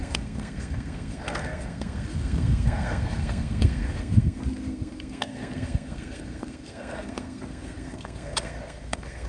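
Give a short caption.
Footsteps of a person walking at a steady pace along a trail, short regular steps over a low rumble.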